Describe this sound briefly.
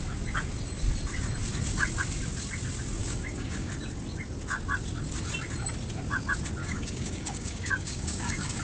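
Birds calling in short, scattered notes over a steady high hiss.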